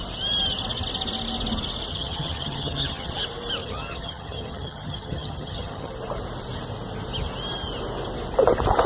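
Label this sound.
insects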